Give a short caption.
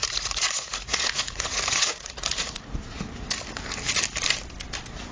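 Foil trading-card pack wrapper being handled and torn open by hand.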